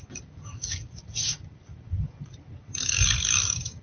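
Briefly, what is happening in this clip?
Handheld tape glue runner drawn across paper in several short strokes, laying down adhesive.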